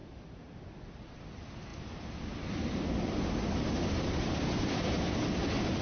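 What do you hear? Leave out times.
Wind blowing, rushing steadily.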